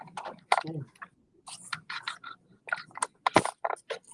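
Irregular clicks and knocks of a laptop and its camera being handled and turned, with a brief muffled voice about a second in.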